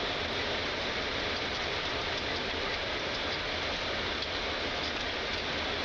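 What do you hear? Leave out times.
Boeing 747-8 freighter's four GEnx engines in reverse thrust during the landing rollout, heard as a loud, steady rushing noise as the aircraft decelerates on the runway.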